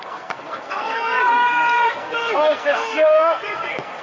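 Footballers shouting on the pitch: long drawn-out calls, with two voices overlapping in the second half. A single sharp knock comes about half a second in.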